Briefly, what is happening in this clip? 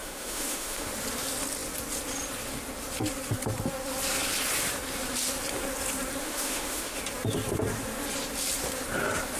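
Honeybees buzzing around an open hive, a steady hum, with a few sharp knocks from the wooden hive boxes and frames being handled.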